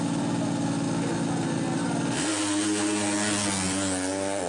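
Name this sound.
motorcycle engine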